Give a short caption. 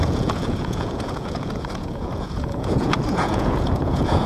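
Wind rushing over a helmet-mounted action camera's microphone while a downhill mountain bike runs fast over dirt and grass, the tyres rumbling and the bike rattling and knocking in short clicks.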